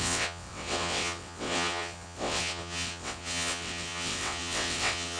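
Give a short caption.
A cat rubbing and moving right against the microphone, making uneven rustling noises.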